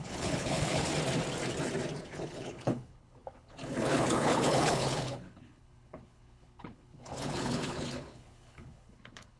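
Vertically sliding blackboard panels running along their tracks in three runs of rumbling noise, the first about two and a half seconds long and the others shorter. There is a sharp knock about two and a half seconds in.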